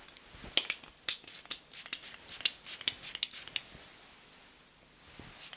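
Quick, irregular crisp crackling and rustling of hands working through dry hair as a shine product is put on, with a pause, then a few more crackles near the end.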